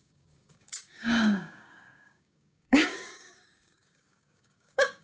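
A woman's short non-speech vocal sounds: a brief sound falling in pitch about a second in, a sharp burst about three seconds in that trails off, and another short burst near the end.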